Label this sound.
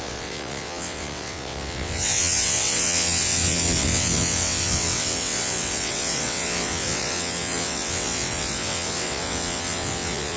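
wind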